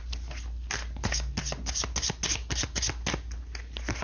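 Tarot deck being shuffled by hand: an irregular run of soft, quick card clicks and rustles.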